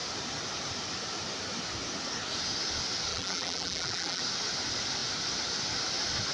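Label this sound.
waterfall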